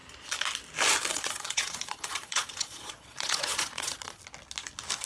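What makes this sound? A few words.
sticker wrapper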